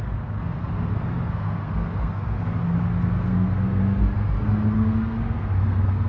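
Low hum of an engine, its pitch rising a little about two and a half seconds in, over a steady background hiss.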